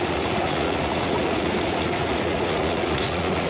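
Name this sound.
stream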